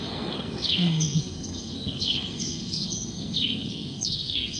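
Small birds chirping over and over, short high falling chirps about two a second, over a steady low rustling noise.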